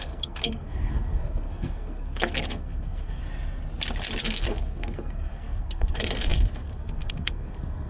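Heavy steel recovery chain clinking and rattling in several short bursts as it is handled and wrapped around a forklift's steer axle, over a steady low rumble.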